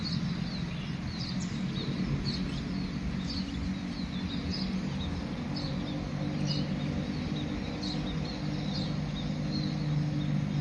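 Small birds chirping, short high calls repeating about once a second, over a steady low hum.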